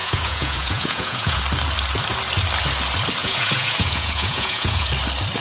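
Coated bitter gourd slices deep-frying in smoking-hot mustard oil: a dense, steady sizzle and hiss of the oil bubbling around them. A low repeating thump runs underneath.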